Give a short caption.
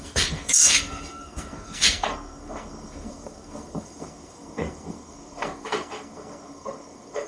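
Sheet-metal breaker panel cover being opened and handled: a run of knocks and clicks.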